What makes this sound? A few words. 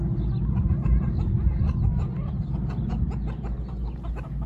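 chicks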